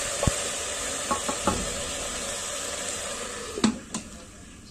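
Pumpkin and chickpeas sizzling in hot oil in a pressure cooker while a wooden spatula stirs them, with a few light knocks of the spatula against the pot. About four seconds in come two sharp clicks, and after them the sizzling falls away to a faint hiss.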